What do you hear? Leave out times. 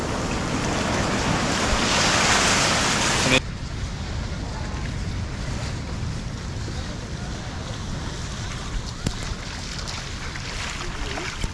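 Small waves washing in through black mangrove roots in shallow water.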